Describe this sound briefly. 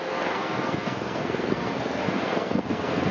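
Lava fountain at an erupting volcanic vent.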